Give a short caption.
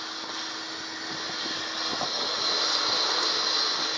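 Vacuum cleaner running steadily with a constant motor whine as its ribbed hose and crevice nozzle suck up loose dirt and carpet scraps from a boat floor.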